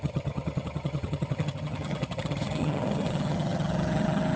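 Small engine of an Ariens rear-engine riding mower running slowly, each firing pulse heard separately, about ten a second. A little over two seconds in it revs up and settles into a steady, faster run.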